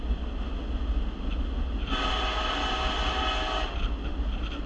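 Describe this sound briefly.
Steady rumble of a train rolling along, with wind buffeting, heard from an open-air car.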